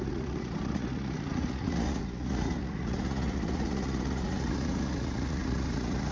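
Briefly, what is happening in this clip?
Rotax 125 Junior Max Evo kart's single-cylinder two-stroke engine running.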